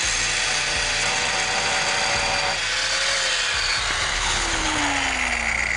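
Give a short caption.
Power grinder grinding metal, cutting out a front control-arm bolt that can't be reached with a ratchet. A steady harsh noise.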